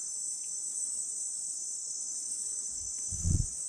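Steady high-pitched insect chorus shrilling without a break. A brief low thump comes about three and a half seconds in.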